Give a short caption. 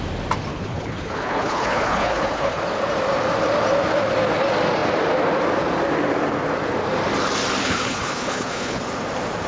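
ČKD Tatra trams running on street track: steel wheels rolling and clicking over the rails under a low motor hum, with some road traffic in the mix.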